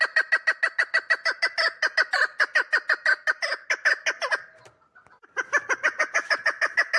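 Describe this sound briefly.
Chukar partridge hen calling.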